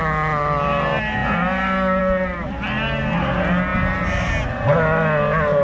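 A large flock of black-headed sheep bleating, many calls overlapping one after another without a break.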